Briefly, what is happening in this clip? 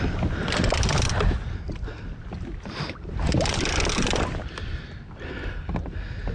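Water sloshing against a small kayak's hull in short swells, with scattered small knocks from gear being handled.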